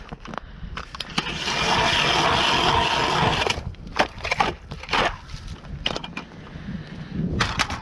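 Hand-cranked ice auger cutting through lake ice: a steady scraping grind lasting a couple of seconds, then several sharp knocks and clunks on the ice.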